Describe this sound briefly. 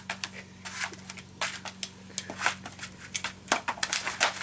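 A small dog playing with a white plastic ring from a washing machine, knocking it about, biting it and scraping it over cardboard and concrete: irregular clicks and clatters throughout.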